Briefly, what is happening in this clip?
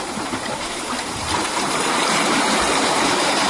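Sea waves surging and breaking against rocks.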